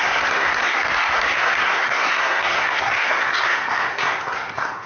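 Audience applauding, a dense crowd of hand claps that dies away over the last second or so.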